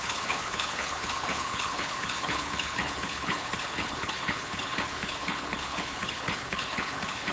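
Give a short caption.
Onda UV flatbed label printing and die-cutting machine running.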